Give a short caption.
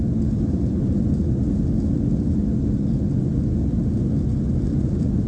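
Steady low rumble of a Boeing 737-800's CFM56-7B engines and rushing air, heard from inside the passenger cabin as the jet climbs after takeoff.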